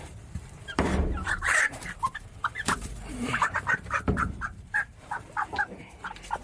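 Hens clucking in a quick run of short calls while one is caught by hand, with a few loud scuffles of handling and litter in between.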